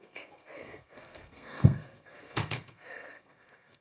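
Heavy breathing close to the microphone, broken by a low thump and a couple of sharp clicks.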